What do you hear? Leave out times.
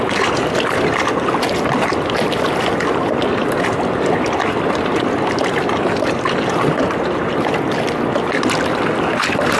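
Small sea waves lapping and sloshing against concrete quay steps, with many little splashes and drips.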